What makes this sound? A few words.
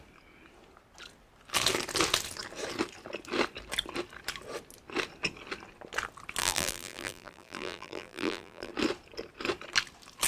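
fried chicken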